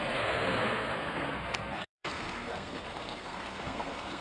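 Small lake waves lapping and splashing onto a pebble shore under a steady rush of wind. The sound breaks off abruptly about two seconds in, and a similar steady outdoor rush follows.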